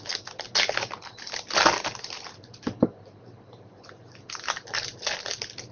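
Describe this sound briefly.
Trading-card pack wrappers crinkling and tearing by hand as packs are opened, along with cards being handled and flipped through.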